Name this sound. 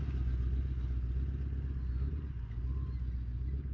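car engine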